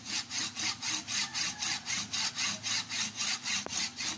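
Hand saw rasping back and forth through the hard shell of a green miracle fruit, about four quick strokes a second, with one sharp click about four seconds in.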